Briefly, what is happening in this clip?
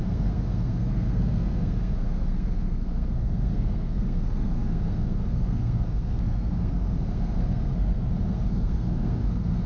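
Cessna 172SP's four-cylinder Lycoming IO-360 engine and propeller droning steadily, heard from inside the cabin with airflow noise, while the plane descends on approach to the runway.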